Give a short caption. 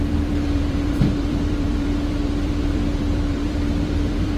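Cabin sound of a New Flyer C40LFR natural-gas city bus under way: the engine runs up in pitch as the bus gathers speed.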